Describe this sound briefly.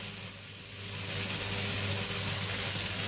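Chopped vegetables (onion, tomato, capsicum, carrot and beetroot) sizzling steadily in a frying pan on a gas stove, with ground spices just added on top.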